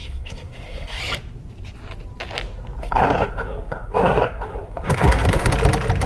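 Scissors cutting through black upholstery material, with two louder cuts in the middle. About five seconds in, a sewing machine starts stitching rapidly.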